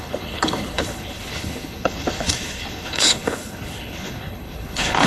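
Ratchet with an extension undoing the 13mm bolt of a car battery's hold-down clamp: scattered clicks of the ratchet and bolt, with a louder knock near the end.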